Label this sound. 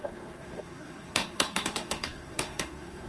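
clicks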